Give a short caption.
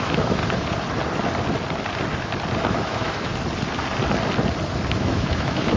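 Wind buffeting the microphone of a camera on a bike descending fast, over the rumble and crackle of tyres on a loose gravel road.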